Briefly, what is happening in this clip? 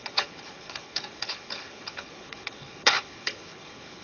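Irregular light clicks and small knocks, unevenly spaced and sometimes in quick clusters.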